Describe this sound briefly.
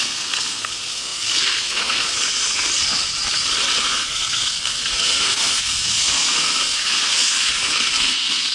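Snowboards sliding and scraping over hard-packed groomed snow: a loud, steady hiss that eases off briefly a few times as the riders turn.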